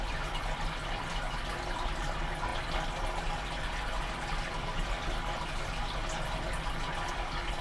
Drava river, Melje, Maribor - shaft